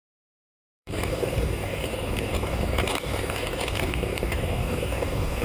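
Silence, then about a second in the steady running sound of a 2009 Suzuki Burgman 650 maxi-scooter's parallel-twin engine on the move, with road and wind noise, starts abruptly. A single sharp click sounds about three seconds in.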